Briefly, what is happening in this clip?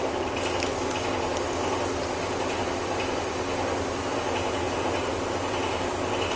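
Rotary tattoo machine running steadily at low voltage (3 V shown on the power supply), a steady even hum.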